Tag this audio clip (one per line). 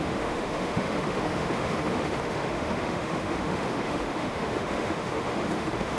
1979
trailer
airstream
ambient
aluminum
nature
thunder
thunder-storm
lightning
thunderstorm
storm
rain
spring
vintage
field-recording
weather
rainstorm